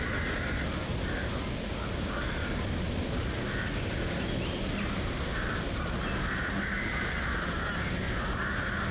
cakovice, park, rooks
Colony of nesting rooks, one of the biggest in Prague.